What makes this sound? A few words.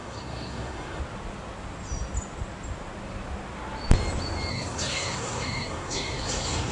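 birds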